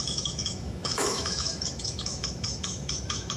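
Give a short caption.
A die being rattled and rolled.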